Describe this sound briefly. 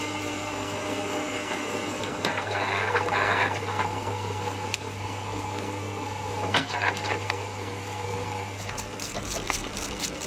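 Electric spit motor turning a whole bull carcass over a wood fire, running with a steady hum.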